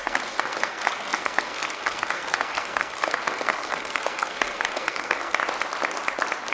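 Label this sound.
audience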